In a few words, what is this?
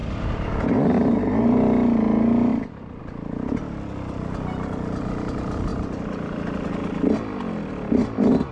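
motorcycle engine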